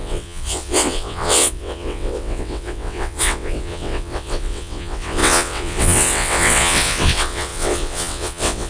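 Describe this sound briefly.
Close-miked chewing and biting of roast chicken legs, with many small mouth clicks and a few louder crunches of the browned skin. Now and then the meat is pulled apart by hand.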